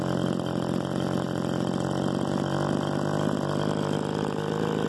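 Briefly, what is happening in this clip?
Stihl FS66 brush cutter's small two-stroke engine: a few knocks.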